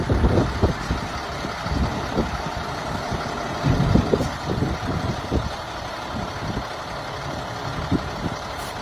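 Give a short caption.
Ford Louisville single-axle grain truck running at idle while its hydraulic hoist lowers the raised grain box.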